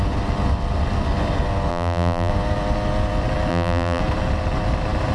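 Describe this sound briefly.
Two-stroke scooter engine running at a steady cruising speed, with wind rumbling on the helmet-mounted microphone.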